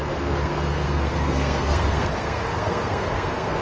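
A steady low hum under faint background noise.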